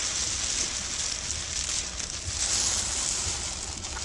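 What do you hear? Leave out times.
Heavy rain falling in a steady hiss, with a low rumble underneath.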